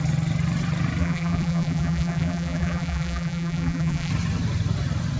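A steady low mechanical hum without distinct events, like an engine running.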